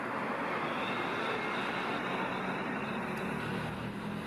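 Diesel engine of a 1961 Leyland Tiger Cub bus running as the bus drives off along the street, over steady road noise; a deeper engine hum grows near the end.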